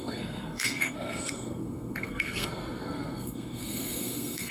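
A few small, sharp clicks and taps from gloved hands handling ingredients over a bowl of avocados, the loudest about a second in, over a low steady hum.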